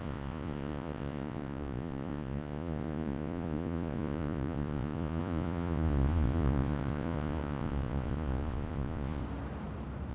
上楓港, Fangshan Township - on the coast
On the coast, traffic sound, Sound of the waves
Zoom H2N MS+ XY
Pingtung County, Taiwan